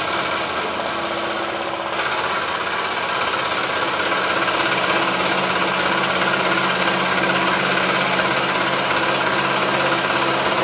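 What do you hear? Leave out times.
DeWalt scroll saw running steadily, its reciprocating blade cutting through a taped stack of maple boards.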